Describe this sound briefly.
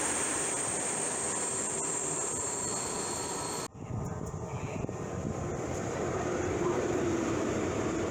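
A train of ČD passenger coaches rolling past close by.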